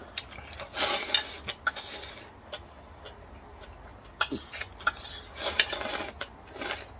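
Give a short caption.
Spoon and chopsticks clinking and scraping against a dish as rice is stirred into spicy ramyeon broth and eaten.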